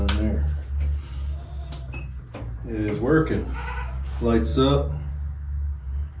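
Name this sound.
goat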